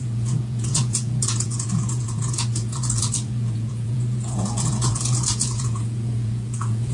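Typing on a computer keyboard: quick runs of key clicks starting about half a second in and again around four and a half seconds in, with a few scattered keystrokes near the end. A steady low hum runs underneath.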